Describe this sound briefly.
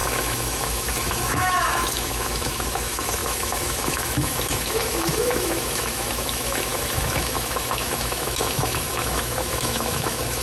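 Chicken frying in hot oil: a steady sizzle with scattered sharp pops.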